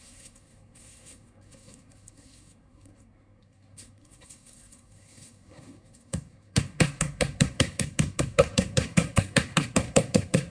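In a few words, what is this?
rolling pin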